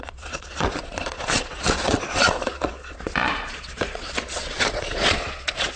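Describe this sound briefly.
Cardboard box of a GoPro battery being handled on a hard tabletop: a run of taps and knocks as it is set down and turned over.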